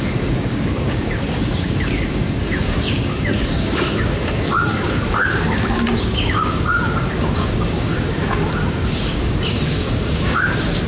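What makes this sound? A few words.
baby monkey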